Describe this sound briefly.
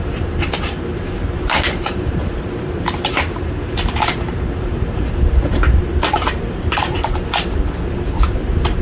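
Plastic parts of a take-apart toy bulldozer clicking and knocking as they are handled and fitted together, and a plastic toy screwdriver turning a screw into the body. Scattered sharp clicks.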